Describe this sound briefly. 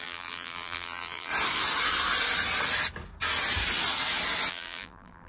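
Aerosol can of Trim-Fix spray adhesive hissing as it sprays, in three bursts.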